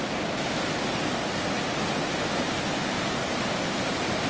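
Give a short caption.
A small river waterfall: water pouring over a low ledge in a steady rush of white water.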